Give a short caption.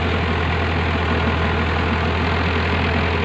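Powertrac Euro 55 tractor's diesel engine running steadily under load, pulling a rotavator that churns through wet paddy-field mud.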